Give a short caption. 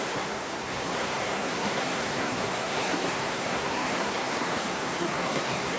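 River water rushing steadily, a dense even hiss of moving water.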